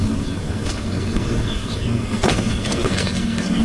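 Birds chirping over a steady low hum, with a single sharp knock about two and a half seconds in.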